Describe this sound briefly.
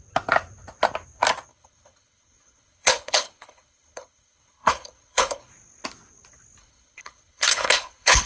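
About a dozen sharp clacks and clicks from a Tokarev TBP-12 bullpup shotgun being handled and loaded, several coming in quick pairs.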